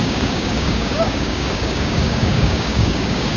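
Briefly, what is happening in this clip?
Waterfall pouring into its plunge pool: a steady, full rush of falling water.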